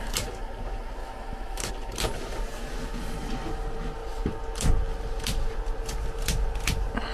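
About a dozen irregular sharp clicks and taps over a steady mechanical hum.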